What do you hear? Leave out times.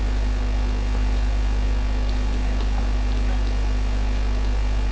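Steady electrical mains hum on the recording, with a few faint clicks.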